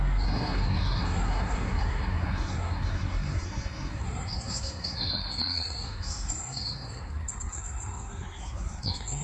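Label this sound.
birds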